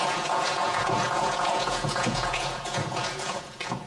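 A Bible and papers being picked up and handled close to a pulpit microphone: irregular soft taps, knocks and rustles that fade away near the end.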